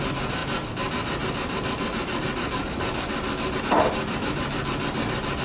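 Steady hiss of static, with one short higher-pitched sound about three and a half seconds in.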